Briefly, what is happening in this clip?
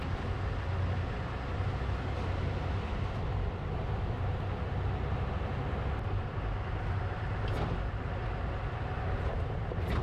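Road and tyre noise from under a 2016 Ram 3500 pickup's rear axle as it drives, a steady heavy low rumble with wind on the microphone. A few short sharp knocks are scattered through it.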